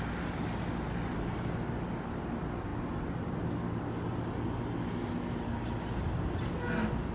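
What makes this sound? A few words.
truck engine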